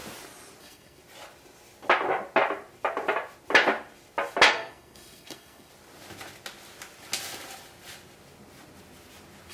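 A disposable aluminium foil pan being handled with gloved hands, giving a quick run of about six crinkling scrapes between one and a half and four and a half seconds in, with fainter rustles before and after.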